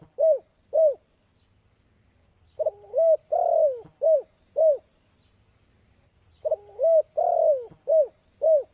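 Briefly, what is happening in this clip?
Spotted dove (tekukur) calling: a phrase of about five coos.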